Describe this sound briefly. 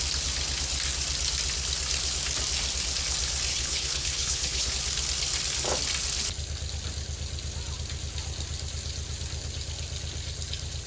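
Narrowboat diesel engine running steadily at low revs in forward gear, holding the bow against the lock gate, with an even, rapid beat.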